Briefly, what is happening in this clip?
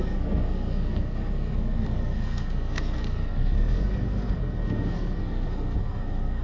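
Steady road and engine rumble heard inside a moving car's cabin.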